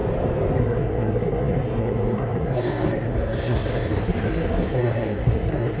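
Passenger railcars rolling slowly past with a steady low rumble of wheels on rail. About three seconds in, a high-pitched wheel squeal rises over it, strongest for about a second, then lingers more faintly.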